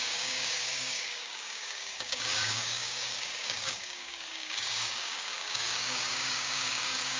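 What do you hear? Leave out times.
Porter-Cable angle grinder with an abrasive disc grinding rust off a metal mower deck, in long passes with short breaks; its pitch sags and recovers as the disc is pressed on and eased off.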